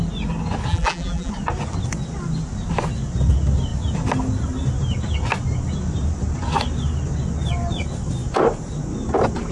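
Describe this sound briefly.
Kitchen knife chopping raw pumpkin on a wooden cutting board.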